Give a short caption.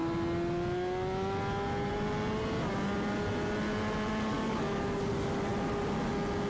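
Straight-piped BMW S1000RR inline-four engine running at high highway speed under a steady rush of wind.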